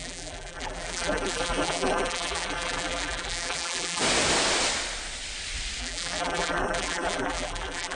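Sea surf washing onto a shore, swelling and falling back in surges every couple of seconds, with wind on the microphone.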